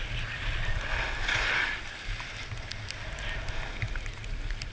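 Skis hissing and scraping over snow as they turn downhill, with a steady rumble of wind buffeting the microphone; the hiss swells about one and a half seconds in.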